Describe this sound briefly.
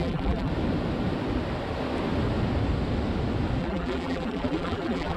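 White water of a river waterfall and rapids, swollen with snowmelt, rushing in a steady roar, with irregular low rumbling swells that come and go.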